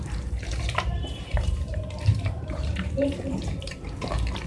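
Hand squishing and kneading wet minced chicken with a raw egg in a steel bowl: irregular wet squelching with small clicks.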